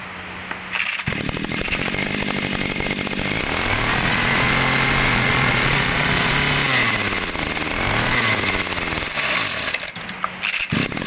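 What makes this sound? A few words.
brush cutter engine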